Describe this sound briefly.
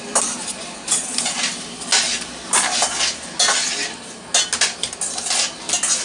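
Irregular clicks, knocks and clatter of plastic laptop casing parts and small metal parts being handled as a Lenovo G450 laptop is taken apart by hand.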